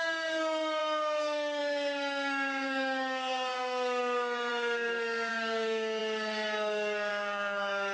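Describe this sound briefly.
Roof-mounted, mushroom-topped electro-mechanical fire siren winding down after sounding the fire brigade alarm. It keeps one continuous loud tone whose pitch falls slowly and steadily as the rotor coasts to a stop.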